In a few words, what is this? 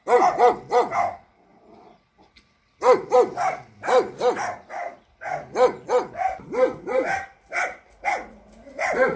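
dog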